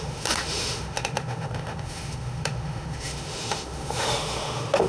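A few sharp knocks and clicks of PVC drain pipe and fittings being handled and fitted together, with a soft rustle between them; the loudest knock comes near the end.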